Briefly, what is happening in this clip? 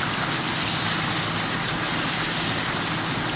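Beef karahi masala sizzling steadily in a pan on the gas flame while it is stirred with a silicone spatula.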